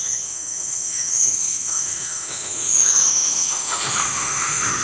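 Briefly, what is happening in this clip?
Steady high-pitched chorus of insects buzzing throughout.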